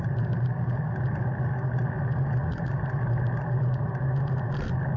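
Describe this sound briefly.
Steady wind and road rumble picked up by a camera mounted on a moving road bike.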